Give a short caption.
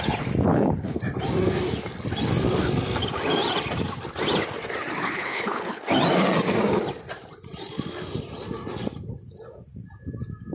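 Traxxas Stampede electric RC monster truck on new snow tires driving hard over crusty snow: motor whine and tyres churning the snow.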